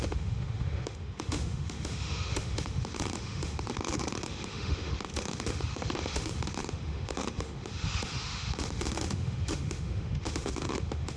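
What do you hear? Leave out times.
Aerial fireworks display.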